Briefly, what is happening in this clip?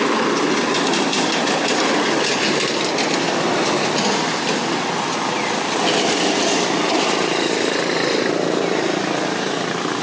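Steady outdoor background noise.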